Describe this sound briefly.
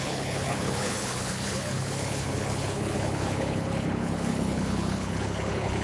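Compact sidewalk sweeping machine running steadily with its rotating brushes turning on wet paving stones.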